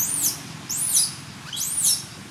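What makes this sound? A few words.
animal call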